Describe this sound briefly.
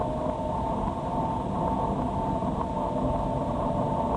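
Jet airliner cabin noise on the ground after landing: a steady rush with the engines' steady, even whine on top.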